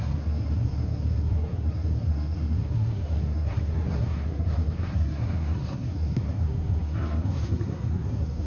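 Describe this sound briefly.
Steady low rumble of outdoor background noise at night, with a few faint clicks.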